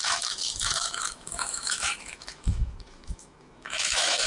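Clear plastic packet crinkling as a folded saree inside it is picked up and turned over, in irregular bursts with the loudest about four seconds in. A few soft thuds of handling come in between.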